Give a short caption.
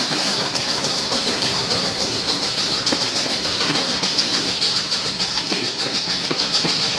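Steam locomotive whistle.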